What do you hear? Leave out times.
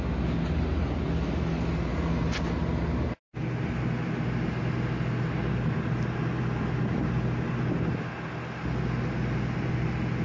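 Tugboat diesel engine running with a steady low hum.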